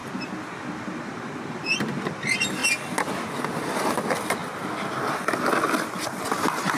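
Skateboard rolling on concrete, its wheels making a steady rumble, with several sharp clacks and knocks of the board along the way.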